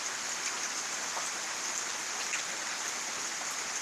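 Steady hiss of rain falling, with scattered drops ticking.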